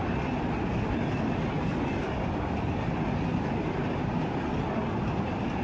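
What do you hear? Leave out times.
Indian Railways BCNA covered freight wagons rolling past close by at speed: a loud, steady rumble and rattle of steel wheels on the rails.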